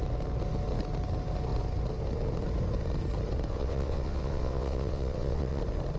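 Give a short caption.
Motorcycle riding along a gravel road: a steady loud rumble of engine and rushing air, with small clicks and crackles of stones under the tyres.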